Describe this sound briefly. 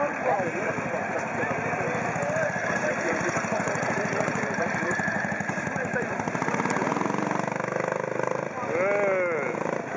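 AJS 350 trials motorcycle's single-cylinder four-stroke engine running as it is ridden through an observed trials section, with people talking over it.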